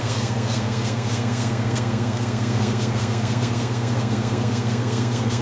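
Dry moulding sand scraping and rustling faintly as hands press a foam pattern down into it in a wooden box, over a steady low hum.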